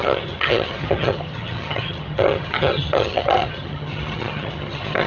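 Kitchen knife knocking on a wooden chopping board as chilies and other spices are sliced by hand: irregular sharp taps, bunched together in the middle and one more near the end.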